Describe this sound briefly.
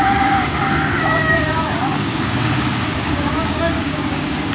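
Steady low background noise with a distant animal call.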